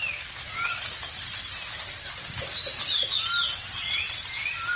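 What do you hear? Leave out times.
Small birds chirping and calling throughout.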